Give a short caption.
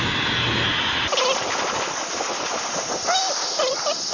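Dyson Supersonic hair dryer running steadily, blowing a dog's coat dry after its bath.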